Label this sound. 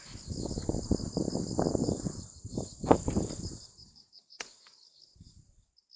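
cricket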